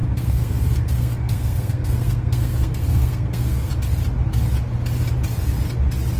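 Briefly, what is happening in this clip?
Aerosol spray can of enamel primer hissing in long passes, broken by many brief pauses where the nozzle is let go, with a steady low hum underneath.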